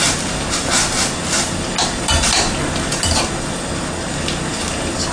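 Stainless-steel tongs stirring ramen noodles in a stainless-steel pot of boiling water. The tongs clink against the pot several times, loudest in a quick group about one and a half seconds in. Under the clinks runs the steady hiss of the boil.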